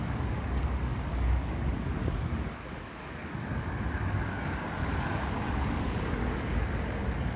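Steady city road traffic, with engine rumble and tyre noise. A car passing close swells in the middle of the clip, about four to five seconds in.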